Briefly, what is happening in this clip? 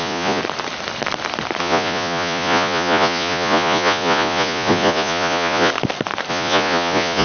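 Steady rain falling, an even hiss broken by frequent sharp, irregular taps of single drops striking close by.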